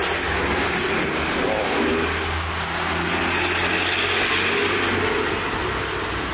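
A motor vehicle engine running with a steady low hum, over street noise.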